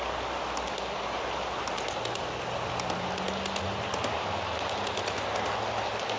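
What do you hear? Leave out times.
G scale model intermodal train of double-stack well cars rolling past on garden track. A steady rolling rumble from the wheels is broken by sharp clicks in quick clusters as the wheelsets cross the rail joints.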